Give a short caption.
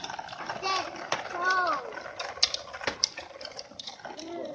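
Plastic tricycle wheels clattering and clicking over concrete, with a small child's high wordless squeals and babble at times.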